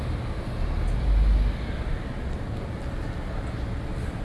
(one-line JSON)
{"title": "宜蘭市大東里, Yilan County - Small alley", "date": "2014-07-07 18:23:00", "description": "walking in Small alley, Air conditioning, sound, Traffic Sound, Very hot weather", "latitude": "24.76", "longitude": "121.76", "altitude": "16", "timezone": "Asia/Taipei"}